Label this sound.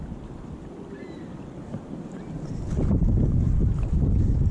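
wind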